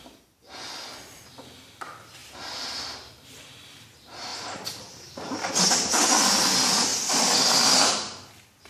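Rubber balloon being blown up in a series of breaths, then its air let out through the neck in a loud buzzing 'boo' lasting about three seconds near the end.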